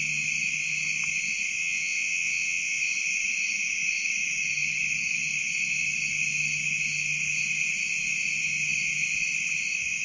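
Night insect chorus: crickets trilling in a steady high drone, with a second, higher insect chorus pulsing above it and swelling and fading in waves every couple of seconds. A faint steady low hum lies underneath.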